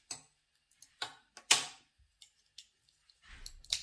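Small plastic Lego-compatible toy pieces clicking as they are pressed and fitted together by hand: a few sharp separate clicks, the loudest a little under two seconds in, then a short dull handling noise near the end.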